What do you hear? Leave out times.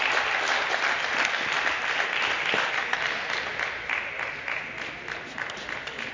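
Audience applause.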